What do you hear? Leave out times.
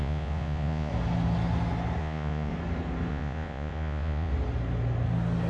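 A low, steady motor rumble with a droning hum that shifts a little in pitch, over a faint background of city noise.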